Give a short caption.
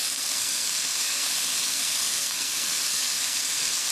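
Minced meat and onions sizzling in a hot frying pan over a wood fire.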